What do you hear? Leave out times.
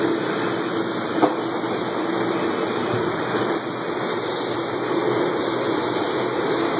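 Aloe leaf washing machinery running: a steady rush of spraying and churning water from the spray jets and the pump-driven recirculation of the immersion tank, over the hum of the motors.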